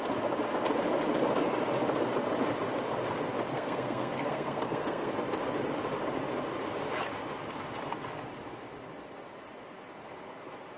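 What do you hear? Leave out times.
Automatic gantry car wash machine washing the car, heard from inside the car: a loud, steady rush of water spraying over the body and windshield.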